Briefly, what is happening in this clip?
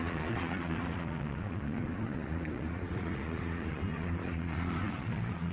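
A steady rushing rumble like passing road traffic, slowly fading away.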